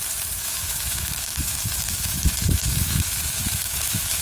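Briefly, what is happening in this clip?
Pieces of flathead fish frying in hot oil in a pan, with a steady sizzle.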